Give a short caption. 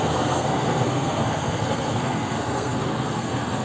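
GAM combine harvester's engine and threshing machinery running while it cuts rice, a loud, dense drone that slowly fades as the machine moves off.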